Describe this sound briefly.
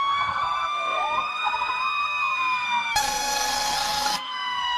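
Several fire-apparatus sirens sounding at once, overlapping slow wails that glide up and down.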